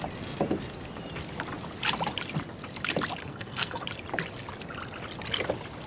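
A small wooden rowboat being pushed off the sand into shallow water: irregular scrapes, knocks and splashes as the hull slides and the men wade, with one man clambering in over the side near the end.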